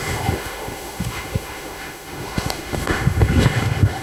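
Scattered knocks and thumps, sparse at first and then several sharper ones close together in the last second or so, over a low background of faint voices.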